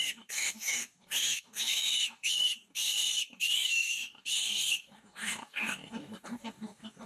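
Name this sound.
piglet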